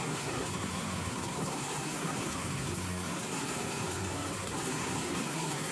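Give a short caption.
Kubota DC70 combine harvester running steadily under load as it cuts and threshes rice: a dense, even machine noise.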